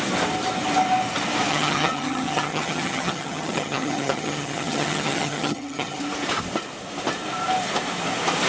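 Passenger train running slowly, heard from aboard a carriage: a steady rolling rumble with the clickety-clack of the wheels over rail joints.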